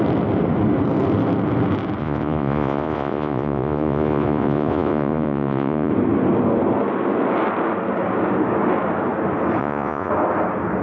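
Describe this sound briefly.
Jet engines of a formation of F/A-18 Hornets flying past overhead.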